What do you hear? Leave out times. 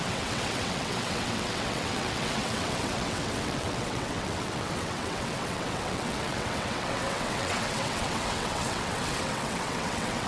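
Steady rushing outdoor noise, an even hiss with no distinct events.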